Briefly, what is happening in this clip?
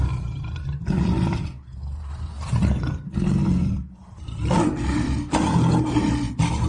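Lion roaring.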